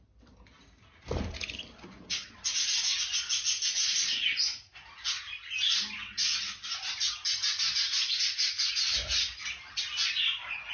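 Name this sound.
budgerigar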